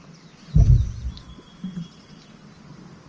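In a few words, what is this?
thump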